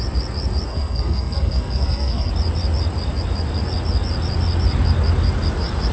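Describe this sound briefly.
Insects chirping in an even, rapidly pulsing high-pitched rhythm, over a steady background hiss and low rumble.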